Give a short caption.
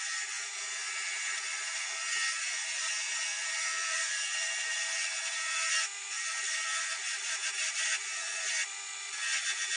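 Wood lathe spinning a celery wood pen blank while a hand-held turning tool cuts it, a continuous scraping of steel on wood that breaks off briefly several times as the tool comes away.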